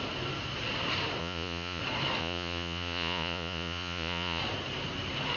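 Steady low machine hum with a high whine above it, from the filament-winding machine turning a large fibreglass tank. A soft swish comes round about once a second as it turns.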